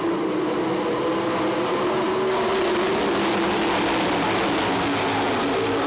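A field of World of Outlaws 410 sprint cars racing past on a dirt oval, their V8 engines at full throttle in a loud, steady drone, with the engine notes sliding as cars go by.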